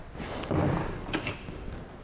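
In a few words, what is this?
power ratchet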